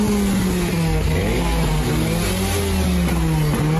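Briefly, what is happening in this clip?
A parked car's engine being revved over and over.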